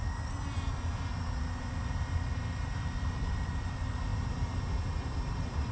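Quadcopter drone hovering close by, its propellers giving a steady high-pitched whine that shifts pitch slightly about half a second in, over a steady low rumble.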